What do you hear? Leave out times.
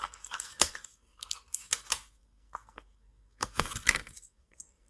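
Printed foam-board 3D puzzle sheet and small pieces handled close to the microphone: irregular sharp clicks and taps mixed with short crinkly rustles.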